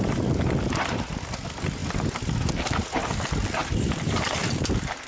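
Mountain bike ridden over a rough dirt trail: tyre noise with the chain and frame rattling in many sharp clicks and knocks, and wind on the microphone. It quietens briefly near the end.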